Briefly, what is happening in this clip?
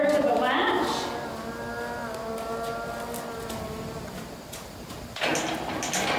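A woman's voice speaking quietly in a few short phrases, with pauses between them, over the soft hoof steps of a horse walking on arena sand.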